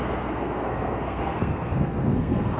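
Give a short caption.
Cabover Peterbilt semi truck's diesel engine running as the rig moves slowly across the lot.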